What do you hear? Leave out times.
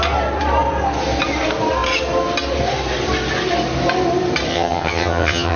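Pad thai noodles being stir-fried in a hot pan, sizzling under a constant rapid clatter and scrape of a metal spatula against the pan.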